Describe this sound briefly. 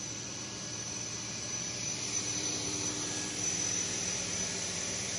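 Johnford DMC-1500H vertical machining center's spindle running.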